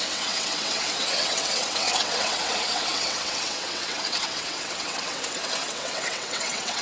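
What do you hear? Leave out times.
HO-scale model train running along the track, heard from a camera riding on the train.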